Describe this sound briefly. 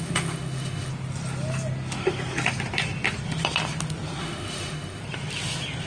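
A hand mixing and pressing flour with melted jaggery in a steel bowl.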